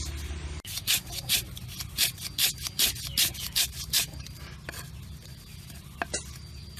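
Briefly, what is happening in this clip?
Kitchen knife chopping on a round wooden chopping block.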